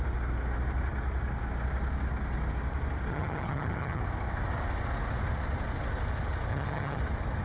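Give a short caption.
Semi-truck diesel engines idling steadily, a continuous low hum with no change in speed.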